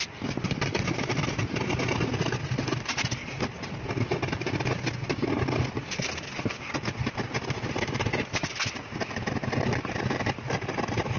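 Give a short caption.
Knife blade scraping old glue and wood residue off the bridge footprint on the top of a nylon-string classical guitar: quick, irregular scratching strokes with many small clicks.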